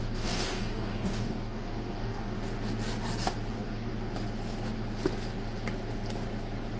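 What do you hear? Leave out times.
Cardboard shipping box being handled at a desk.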